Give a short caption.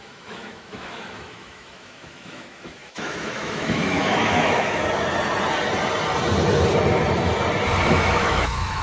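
Oreck Orbiter orbital floor machine running steadily, its brush scrubbing wet tile and grout: a steady motor hum with a constant whine.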